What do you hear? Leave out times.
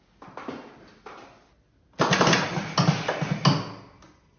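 A hand rustling loose tobacco in the hopper.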